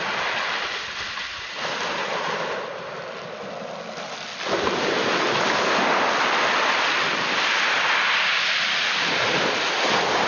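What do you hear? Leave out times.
Small waves breaking on a shingle beach and washing up and back over the pebbles.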